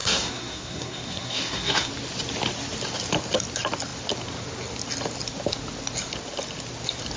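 A person chewing hard, crunchy chunks close to the microphone: faint, irregular crunches and small mouth clicks, with a louder crunch right at the start.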